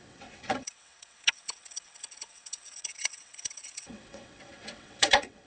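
Scattered light clicks and ticks of pliers working along a plastic headlight lens, pulling out heat-softened Permaseal sealant, with a louder click about five seconds in.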